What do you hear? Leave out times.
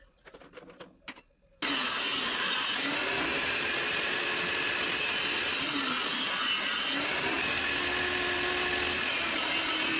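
A few knocks and clicks of wood being handled.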